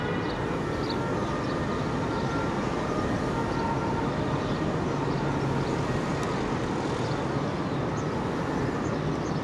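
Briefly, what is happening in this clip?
Steady distant city din heard from high above the rooftops, a low even rumble of far-off traffic.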